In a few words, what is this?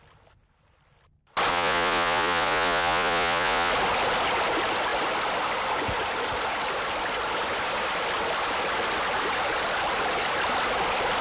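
running water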